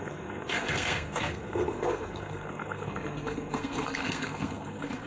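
Paya stock (yakhni) being poured into a pot of masala-fried beef trotters: a few short splashing bursts about half a second in, then a faint steady pour.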